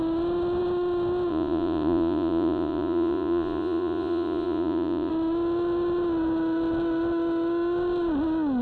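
Walkera Runner 250 quadcopter's motors and propellers whining steadily at one high pitch, heard from on board. Near the end the pitch dips and wavers as the throttle comes down, then starts to fall.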